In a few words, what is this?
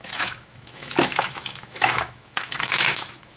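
slime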